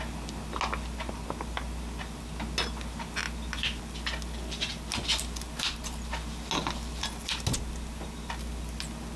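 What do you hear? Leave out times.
Kitchen prep sounds: a knife tapping and cutting on a wooden cutting board, slicing a tomato, with small clicks of handling food and utensils.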